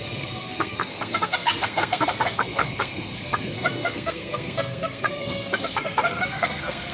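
Chickens clucking in many short, quick calls, busiest and loudest about one and a half seconds in.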